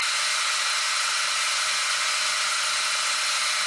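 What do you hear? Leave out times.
Metal lathe driving a long boring bar through a pivot bore in an old excavator arm, boring out the bore with coolant running: a steady machining sound with a few held whining tones.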